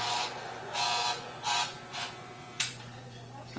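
Electric hair clippers with a number three guard buzzing steadily, with several short, louder bursts in the first couple of seconds as the blades are tried on the hair.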